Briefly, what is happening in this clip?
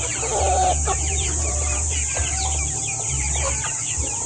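A flock of silkie chickens clucking and chirping, many short calls overlapping.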